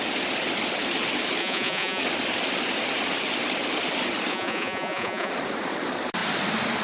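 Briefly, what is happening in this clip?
Shallow rocky stream tumbling over small cascades and waterfalls.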